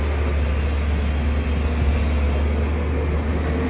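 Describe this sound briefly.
JCB JS205 excavator's diesel engine running steadily under digging load, with a low hum.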